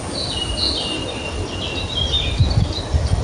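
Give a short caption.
Small woodland birds singing in short, high twittering phrases.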